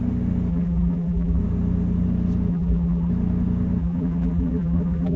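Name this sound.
motor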